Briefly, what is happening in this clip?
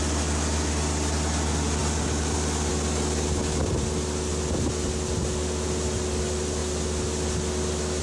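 Bobcat S450 skid-steer loader's engine running steadily while its rotary broom sweeper attachment spins, scrubbing loose dust and grit off a gravel road base.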